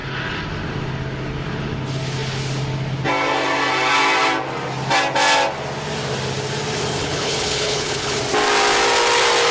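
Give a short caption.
BNSF EMD SD70MAC diesel locomotives leading a loaded coal train, sounding their air horn in a series of long blasts over the steady rumble of the diesel engines.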